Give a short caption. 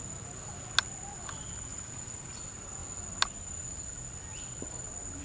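A steady, high-pitched insect trill, held on one unbroken tone.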